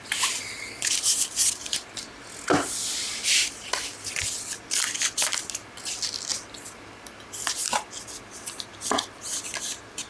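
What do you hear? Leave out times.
Trading cards handled and slid into clear rigid plastic card holders: an irregular run of light clicks, taps and scraping rustles of card and plastic.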